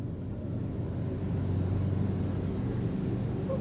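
A low, steady rumble with no words, its energy deep in the bass.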